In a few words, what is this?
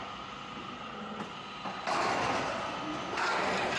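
roll forming machine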